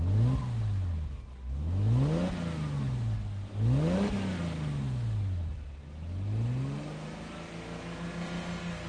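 Mercedes-Benz W211 E350's V6 engine revved in place through an AMG-style quad-tip exhaust: three short revs, each rising and falling, then a longer rev held for about two seconds before it drops back. The note is very refined.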